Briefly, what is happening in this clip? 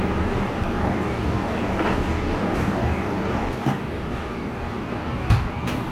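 Steady low mechanical hum over a haze of background noise, with a few short knocks scattered through it.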